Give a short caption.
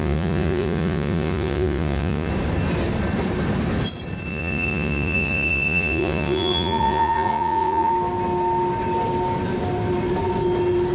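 Freight cars rolling past, their steel wheels squealing in several shifting pitches over a steady rumble of wheels on rail.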